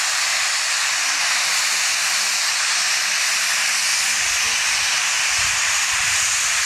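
Steady, loud hiss of steam escaping from a steam locomotive standing with its train.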